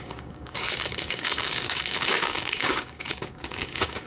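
Foil wrapper of a Bowman's Best trading card pack being torn open and crinkled by hand: dense crackling and tearing from about a second in, easing off after about three seconds.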